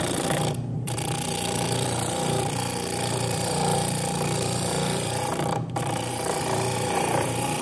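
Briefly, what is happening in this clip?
Stationary disc sander running steadily with an oak workpiece held against the sanding disc, grinding a rounded corner smooth.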